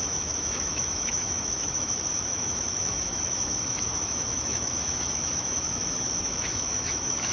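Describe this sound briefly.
A steady high-pitched tone held unbroken over a low hiss.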